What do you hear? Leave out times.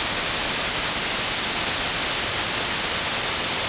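Continuous 8481 Hz sine-wave test tone, one high-pitched pure note held at a steady level, played to test or clear dust and water from a speaker.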